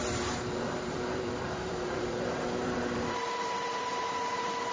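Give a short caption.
Steady machinery hum and whine in stretches that change abruptly at cuts. First comes a low hum with a few steady tones.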